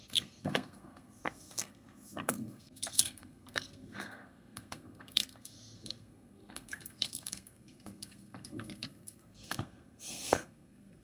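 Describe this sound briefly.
Close-miked chewing and eating mouth sounds of someone eating Indian milk and cashew sweets.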